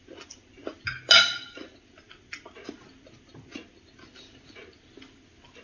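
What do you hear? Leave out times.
Chewing with the mouth closed and small scattered clicks of a metal fork and spoon on a ceramic plate.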